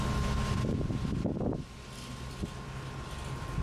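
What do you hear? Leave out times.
Steady outdoor background noise: a low rumble and hiss.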